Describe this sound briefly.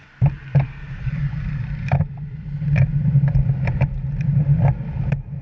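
Steady low rumble of wind and tyre noise from a road bicycle ridden at speed, picked up by a GoPro camera on the bike.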